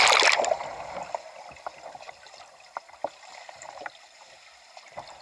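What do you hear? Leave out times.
Water splashing and sloshing around a kayak as it capsizes and rolls back up.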